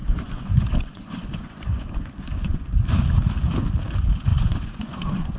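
Footsteps in snow in a steady walking rhythm, with dry reed and cattail stalks brushing and crackling against clothing and a shotgun as they are pushed aside.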